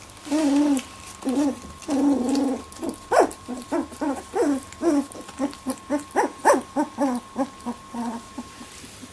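18-day-old Labradoodle puppies whimpering and squealing: a quick string of short calls, some sliding in pitch, that die away about eight seconds in.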